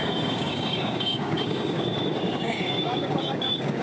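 Steady mechanical grinding noise with a thin, high squeal running over it.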